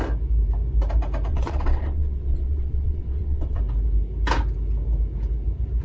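Scattered clicks and light knocks of small jars being rummaged through while digging for Inka Gold paste, with a cluster about a second in and a sharp knock about four and a half seconds in, over a low steady hum.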